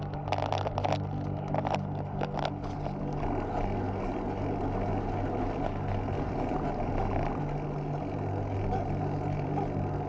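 Wind rushing over a bicycle-mounted camera and road rumble while riding along a lane, with a few sharp knocks in the first few seconds.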